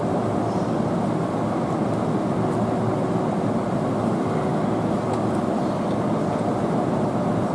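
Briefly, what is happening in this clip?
EF81 electric locomotive standing at the platform, its onboard equipment running with a steady whir and hum that holds a few faint steady tones.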